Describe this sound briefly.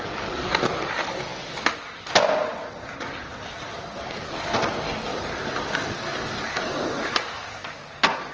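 Skateboard wheels rolling on concrete, broken by several sharp clacks of the board hitting the ground during tricks.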